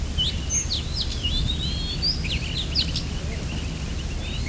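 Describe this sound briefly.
Several small birds chirping in quick, overlapping short calls, over a steady low rumble.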